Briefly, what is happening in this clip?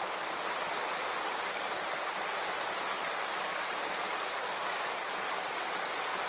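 Shallow rocky stream running steadily over stones, a constant rushing of water.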